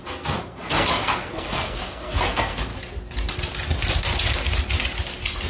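A dog running across a hard floor: claws clicking and paws scuffling in quick, irregular patter, with dull thumps of footfalls, busiest in the middle and latter half.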